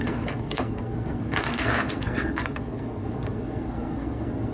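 Light clicks and a short crinkle of plastic as a small clear zip bag of coins and plastic coin capsules are handled, mostly in the first two and a half seconds, then a few faint ticks.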